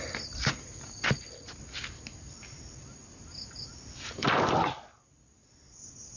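Insects chirring steadily in a high even band, with a few light knocks and, about four seconds in, a single heavy thud as a carried log is set down.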